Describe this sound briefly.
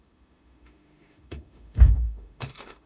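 Scattered small clicks and taps of hard plastic and metal airsoft pistol parts being handled and fitted together by hand.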